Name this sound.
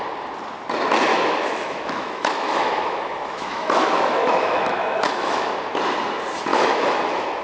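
tennis racket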